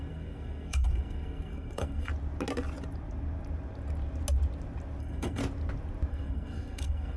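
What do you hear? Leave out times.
Cooking at a stove: chicken pieces and curry broth splashing in a steel pot, with scattered clinks and knocks of a spatula and containers against the pot. A steady low rumble runs underneath.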